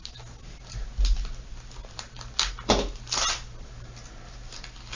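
A Topps Cosmic Chrome foil card pack being torn open by hand and its wrapper crinkled as the cards come out: a string of short, faint tearing rustles and clicks, loudest about halfway through.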